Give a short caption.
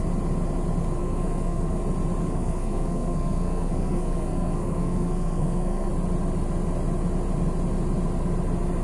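A motor running close by with a steady, unchanging hum.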